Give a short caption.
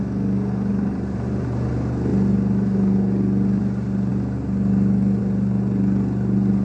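Rescue helicopter running steadily, its turbine engines and rotors giving a constant low drone that swells and dips slightly in loudness.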